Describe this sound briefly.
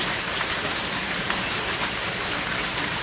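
Steady rain falling: an even hiss with many small drop ticks throughout.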